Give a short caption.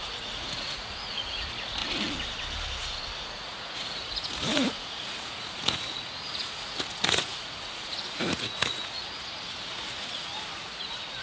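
Outdoor rural ambience.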